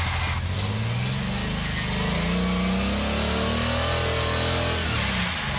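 Off-road rock crawler's engine revving up under load as it climbs over boulders, holding high revs for a few seconds, then dropping back toward idle near the end.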